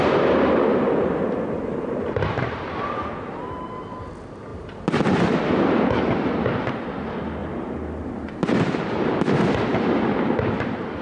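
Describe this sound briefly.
Aerial fireworks shells bursting in a professional display.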